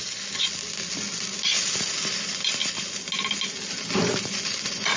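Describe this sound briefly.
Black mustard and cumin seeds sizzling and popping in hot oil in a steel pan as a tadka is tempered.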